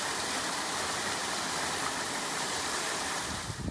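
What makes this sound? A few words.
waterfall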